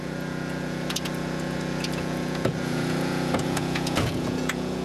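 Hydraulic rescue cutter biting through a car's B-pillar at the rocker panel, the hydraulic power plant running steadily beneath it. Several sharp cracks of the steel giving way come through, the loudest about four seconds in.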